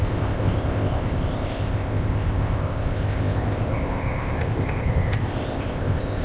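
Outdoor ambience: a steady low rumble of wind on the microphone, with faint, short high-pitched chirps about once a second and a few light clicks.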